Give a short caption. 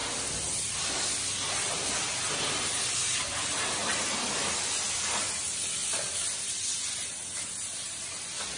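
High-pressure rinse water hissing steadily from a self-serve car wash spray wand as it blasts slush off a car's bumper and body, over a faint steady low hum.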